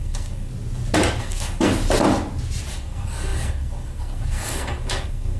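Wooden stepladder being handled and set down: knocks and scrapes of wood on wood, loudest around two seconds in, with a single sharp knock near the end.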